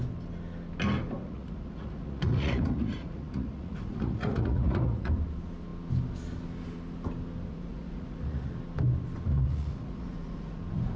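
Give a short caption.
A Rotax marine engine hanging from a chain hoist is shoved and shifted by hand on its metal motor mounts inside an aluminum boat hull.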